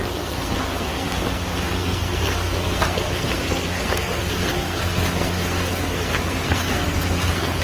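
Shallow rocky stream flowing over stones, a steady rush of water.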